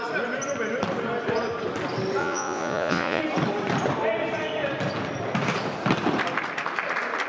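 Futsal in a sports hall: the ball being kicked and bouncing on the wooden floor, with players shouting. There are several sharp kicks, the loudest a cluster about five and a half seconds in, and all of it rings in the hall's reverberation.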